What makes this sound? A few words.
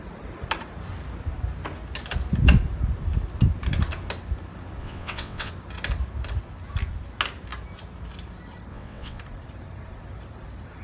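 wrench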